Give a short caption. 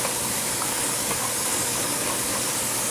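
Marinated meat sizzling in a hot pan as it is stirred.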